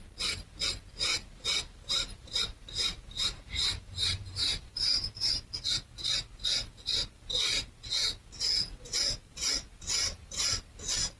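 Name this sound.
kinetic sand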